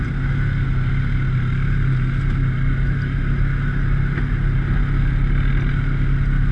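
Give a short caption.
A vehicle engine running steadily, its pitch drifting slightly up and down.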